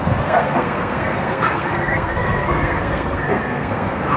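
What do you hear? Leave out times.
Distant jet engine noise of an Airbus A310-304 at takeoff power on its takeoff roll, a steady rumble slowly building. A few short animal calls and a bird's trill sound over it.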